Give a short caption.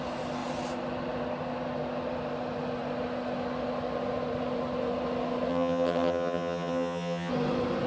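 Class 91 electric locomotive and InterCity 225 coaches moving slowly past along the platform: a steady running hum with a few held tones over wheel noise.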